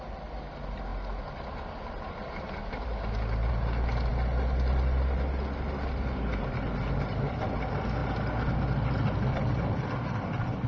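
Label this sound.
model train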